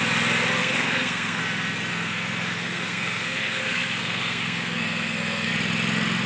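Tractor engine running steadily, a little quieter in the middle and growing louder again near the end.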